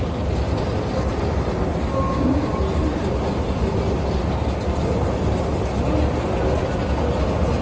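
Steady low rumble of a long metro station escalator running under a rider, with no rise or fall.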